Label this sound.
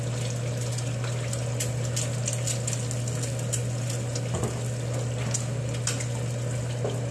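frying egg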